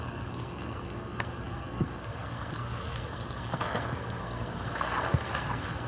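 A child sliding along a wet plastic slip'n slide: short rushes of noise about three and a half seconds in and again just before the end, over a steady low outdoor rumble, with a couple of soft knocks.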